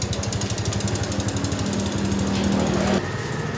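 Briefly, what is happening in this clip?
Bicycle rear-hub freewheel ticking rapidly as the bike is pushed along, a fast even ratchet clicking over a low steady hum.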